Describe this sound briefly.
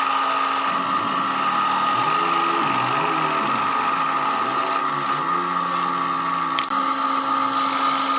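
An electric drill boring a large hole through a wooden disc with a flat-bottomed Forstner-type bit: a steady motor whine whose pitch wavers while the bit bites.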